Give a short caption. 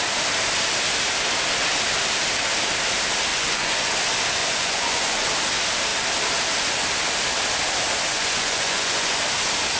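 Steady, even hiss, strongest in the upper range, with no rhythm and no change in level.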